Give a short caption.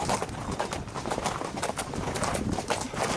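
A ridden horse's hoofbeats on a gravel road, a fast steady clatter of hooves.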